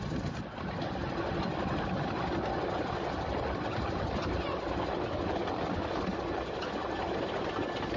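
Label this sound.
steam locomotive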